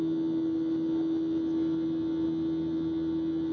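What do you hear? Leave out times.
Cabin noise of a Boeing 737-700 in the climb after takeoff: its CFM56-7B jet engines and the air rushing past make a loud, steady drone with a constant low hum note running through it.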